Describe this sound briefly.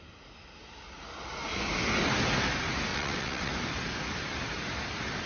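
An N700-series Tokaido Shinkansen train passing through the station at speed without stopping.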